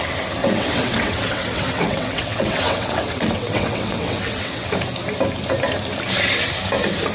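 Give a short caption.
A spoon stirring and scraping a thick tomato-and-onion masala in an aluminium pot, with irregular knocks and scrapes, over a steady sizzle of the masala frying.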